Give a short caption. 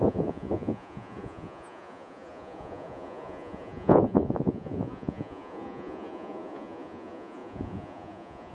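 Distant Boeing 737-800's CFM56 jet engines running steadily at low power as the airliner turns on the runway.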